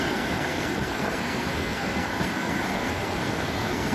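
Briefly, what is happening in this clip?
A shallow mountain river rushing over a stony bed.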